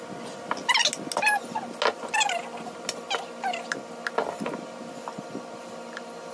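A pet gives several short, high, whining calls, bunched in the first half, with a few sharp clicks from the glass baking dish being worked.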